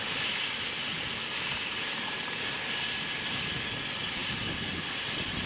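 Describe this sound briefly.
Eurocopter EC135 helicopter's twin turboshaft engines running during start-up, a high turbine whine over a loud steady hiss.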